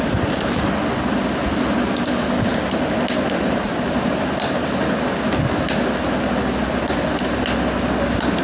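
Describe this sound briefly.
Computer keyboard keys and mouse buttons clicking at irregular intervals, over a steady low background hum.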